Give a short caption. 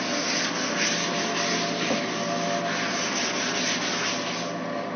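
Chalkboard being wiped clean with a duster.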